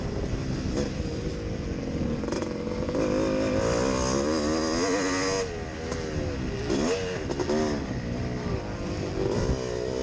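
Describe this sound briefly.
Yamaha YZ465G two-stroke single-cylinder motocross engine heard from on board under race riding, its pitch climbing and dropping again and again as the throttle opens and closes through the gears.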